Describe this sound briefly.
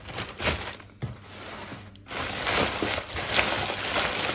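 Plastic bag and snack wrappers crinkling and rustling as packets are packed into a cardboard box, with a few sharp knocks.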